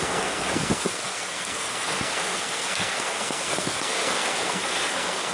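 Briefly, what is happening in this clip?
Hurricane wind and heavy rain, with gusts buffeting the microphone.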